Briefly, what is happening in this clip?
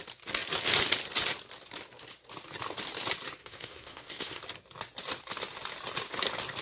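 Clear cellophane gift wrap crinkling as it is handled and pulled off a gift box, in dense irregular rustles with a few short pauses.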